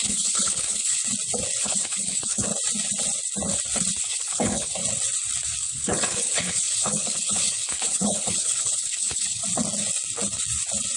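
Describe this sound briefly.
Onion, garlic and ginger sizzling in hot olive oil in a stainless steel pot, stirred with a wooden spatula that scrapes and knocks against the pot.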